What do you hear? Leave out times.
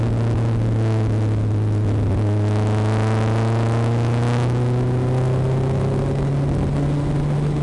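Fisher Fury sports car's engine heard from inside the open cockpit at speed, revs climbing and dropping between gears.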